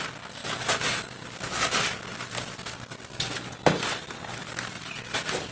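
Handfuls of dry roasted dirt scooped, crumbled and poured back into a pile, a run of soft rustling pours, with one sharp crunch about three and a half seconds in.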